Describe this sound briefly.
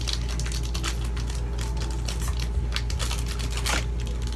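Foil wrapper of a Pokémon booster pack crinkling and crackling as it is torn open by hand: irregular sharp crackles over a steady low hum.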